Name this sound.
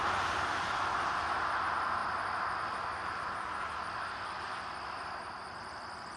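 RC car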